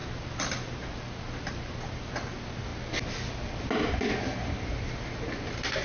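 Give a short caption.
Scattered light clicks and taps of hands working on a Honda CT90's air cleaner housing and fittings.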